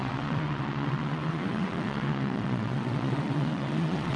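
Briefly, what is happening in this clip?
Mitsubishi Lancer Evolution X rally car's turbocharged four-cylinder engine running hard as the car drifts round the course.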